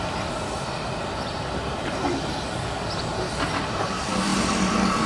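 Steam locomotive working in the distance amid open-air station noise, with a few faint clicks. A steady low hum with a higher tone over it comes in about four seconds in.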